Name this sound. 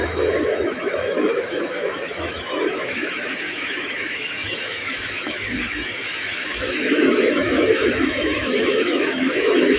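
room ambience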